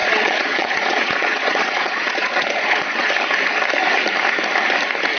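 Large audience applauding steadily, a dense mass of clapping that cuts off suddenly near the end.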